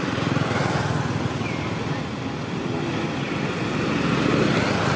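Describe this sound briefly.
Road traffic.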